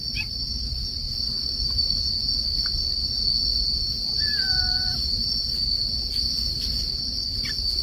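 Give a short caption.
Insects chirring in one steady, continuous high-pitched drone over a low rumble.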